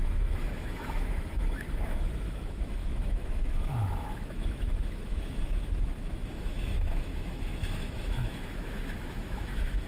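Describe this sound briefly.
Steady wash of a fast river's current flowing past, an even low rush with a rumble underneath.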